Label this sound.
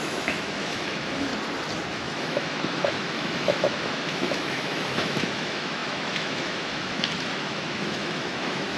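room tone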